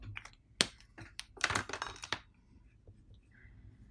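Light clicks and taps of art supplies handled on a tabletop as a paintbrush is picked up to work ink off a plastic palette. There is one sharp click about a second in, then a short cluster of clicks and rustles near the middle.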